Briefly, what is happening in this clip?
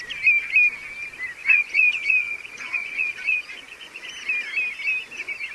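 A flock of coastal waterbirds calling in a dense, continuous chorus of quick repeated calls, swelling louder in several stretches, over a faint background of wind and open-shore noise.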